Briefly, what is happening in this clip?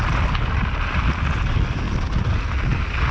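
A mountain bike rolling downhill on a dirt and gravel trail. The tyres crunch over loose stones and the bike gives scattered clicks and rattles, under heavy wind rumble on the microphone.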